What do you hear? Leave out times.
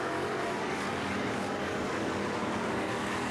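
Several dirt-track stock cars' engines running together on a clay oval: a steady, dense engine drone of overlapping pitches.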